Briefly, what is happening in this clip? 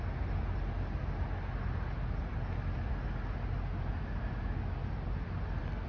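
Steady low rumble of distant road traffic, with no single sound standing out.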